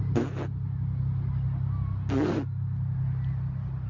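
Steady low outdoor rumble, broken by two short breathy bursts of noise, about half a second and two and a half seconds in.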